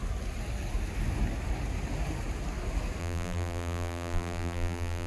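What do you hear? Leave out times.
Sea waves washing and breaking over the rocks of a breakwater, with wind rumbling on the microphone.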